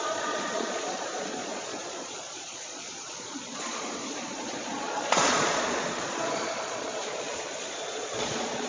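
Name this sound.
badminton racket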